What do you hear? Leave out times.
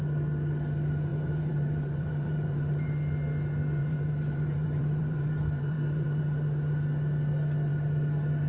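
Cabin noise of a Boeing 737 taxiing after landing, engines at idle: a loud, steady drone with a strong low hum and several faint high whines over it.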